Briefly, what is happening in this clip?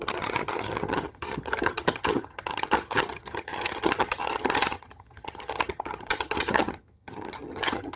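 Clear plastic blister tray crinkling and crackling in irregular clicks as an action figure is worked out of it by hand.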